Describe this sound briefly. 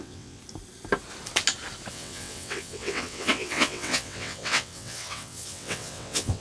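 Ice and a metal bar spoon clinking inside a glass as a cocktail is stirred, with many short clicks and taps. Later comes the lighter clicking of a spoon as oysters are set onto lemon slices on a wooden board.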